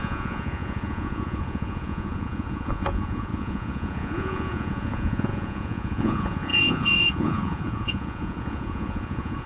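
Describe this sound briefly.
Motorcycle engines running and revving as a group of bikes rides together.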